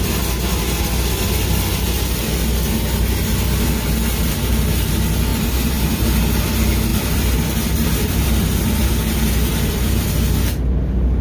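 E6010 stick electrode arc crackling and hissing steadily on a downhill root pass on steel pipe, over a steady low hum. Near the end the arc breaks off suddenly, leaving only the hum.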